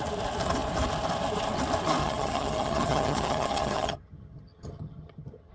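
New electric starter motor cranking the old Fiat 127 engine with a steady whir for about four seconds, then cutting off abruptly without the engine catching.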